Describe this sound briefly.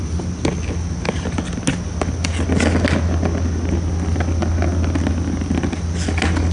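Maine Coon kitten at play.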